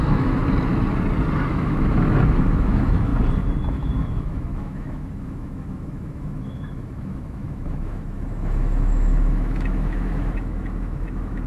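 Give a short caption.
Car engine and tyre noise heard from inside the cabin while driving, rising and falling with speed.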